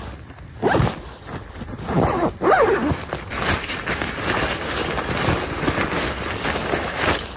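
A zipper pulled in two strokes, about a second and a half and two seconds in, followed by rustling and light clicks of handled gear.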